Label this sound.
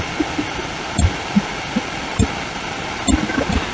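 computer mouse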